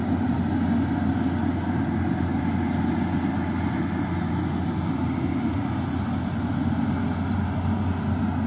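Yanmar combine harvester's diesel engine and threshing machinery running steadily as it cuts ripe rice.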